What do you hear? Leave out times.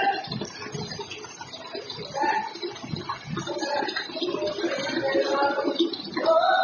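Water splashing and trickling in a bucket as something is washed by hand, an irregular sloshing with no steady rhythm.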